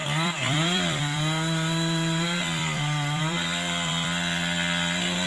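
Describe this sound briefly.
Husqvarna two-stroke chainsaw running at high revs, cutting through a tree trunk, its pitch dipping and rising as the chain bogs in the cut.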